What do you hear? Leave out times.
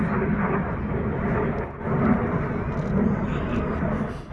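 Aircraft engine noise from military aircraft flying over the airfield.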